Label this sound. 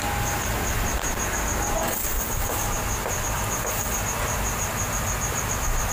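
insect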